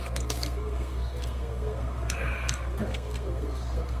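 Cardboard jigsaw puzzle pieces being picked up, slid and set down on a table: scattered light clicks and taps at irregular moments, the sharpest near the end, over a steady low hum.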